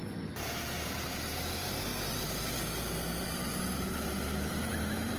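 LiAZ 5292 city bus pulling away from a stop: a muffled sound inside the cabin, then, about half a second in, the bus heard from the roadside, a steady low engine hum over a loud, even rush of noise. The engine note rises a little from about the middle as the bus accelerates.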